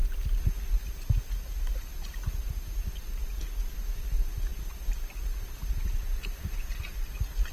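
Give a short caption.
Low, unsteady rumble of wind buffeting a camera microphone, with a few faint light ticks scattered through it.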